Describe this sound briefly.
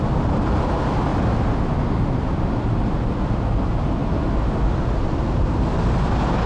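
Road traffic passing.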